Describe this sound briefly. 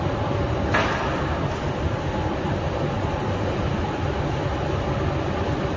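Steady mechanical hum of a powered roller conveyor line carrying a loaded pallet.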